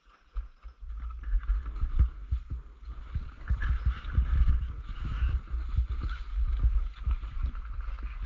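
Skis sliding and scraping over packed snow, starting about a second in, over an uneven low rumble.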